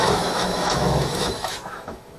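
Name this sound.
window frame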